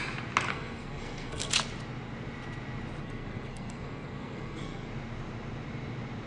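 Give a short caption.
Steady low machine hum in a chocolate kitchen. Over it come a few sharp metal clicks of chocolate dipping forks against the steel bowl and trays.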